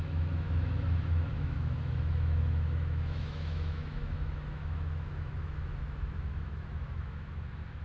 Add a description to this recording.
3uhr glocken der kirche st.gereon, soundmap nrw - social ambiences - sound in public spaces - in & outdoor nearfield recordings